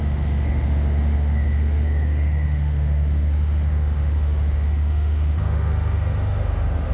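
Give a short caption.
Semi trucks' diesel engines running as the rigs drive slowly past one after another.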